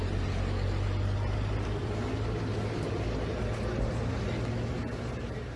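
Vehicle engines running with a steady low hum under a constant rushing noise.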